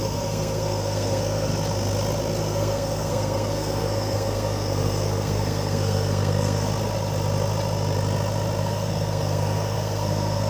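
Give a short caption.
Diesel engines of a JCB 3DX backhoe loader and an Eicher tractor running steadily at low revs, with a few short knocks over the engine noise.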